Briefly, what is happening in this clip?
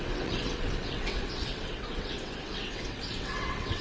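Water trickling steadily from a small two-tier flowerpot fountain.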